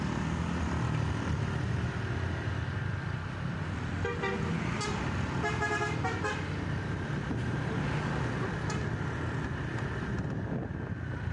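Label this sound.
bus horn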